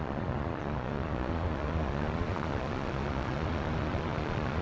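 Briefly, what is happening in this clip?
Steady rushing outdoor noise, even throughout, with no distinct events.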